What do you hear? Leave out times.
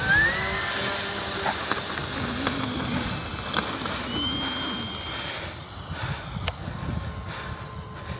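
Electric motor and propeller of a FlightlineRC Spitfire radio-control model plane powering up for take-off.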